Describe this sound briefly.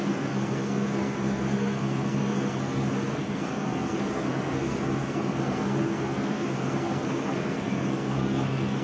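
Steady low machine hum, several low tones over an even hiss.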